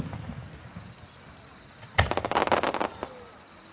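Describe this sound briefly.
Aerial fireworks.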